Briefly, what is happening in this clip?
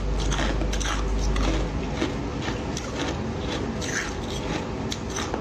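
Clear, hard ice cubes being bitten and crunched between the teeth: a continuous run of sharp cracking crunches.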